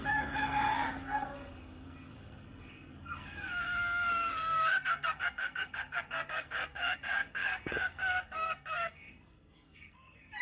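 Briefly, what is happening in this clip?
Rooster crowing.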